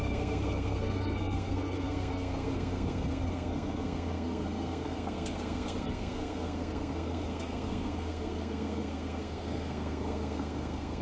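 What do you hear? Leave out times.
Suzuki V-Strom 650's V-twin engine running steadily as the bike rides along a gravel track.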